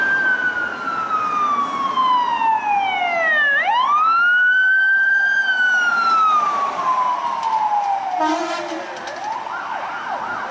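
Emergency vehicle siren on a responding fire department rescue ambulance, in a slow wail that rises and then falls in pitch over several seconds, twice. Near the end it switches to a few quicker up-and-down whoops before rising again.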